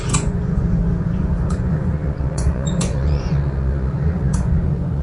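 A few light, irregular metallic clicks from a Rotorpick lock-picking tool working in a Cisa Astral cylinder lock as the plug is turned a few degrees, over a steady low hum.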